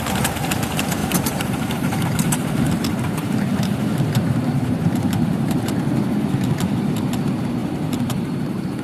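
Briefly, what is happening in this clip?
1½-inch-scale live steam locomotive, CGW 319, approaching and passing close by, growing louder.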